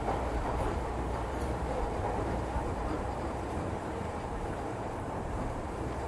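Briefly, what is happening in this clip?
Tokyo Metro 10000-series electric train running on the line.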